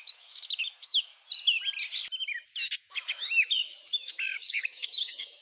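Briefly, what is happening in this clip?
Eurasian blackcap singing without a break: runs of varied, quick warbling notes alternate with several stretches of very fast, evenly repeated notes.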